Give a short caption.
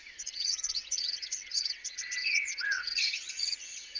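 Many birds singing and calling over one another, with insects chirping steadily behind them, as in a nature-sound recording.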